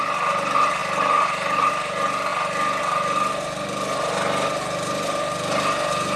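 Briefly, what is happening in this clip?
Scroll saw running with a pin-end blade, cutting through MDF: a steady machine tone with the fast, even stroking of the reciprocating blade, the level wavering a little as the board is fed into the blade.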